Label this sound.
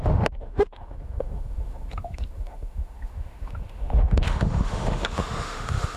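water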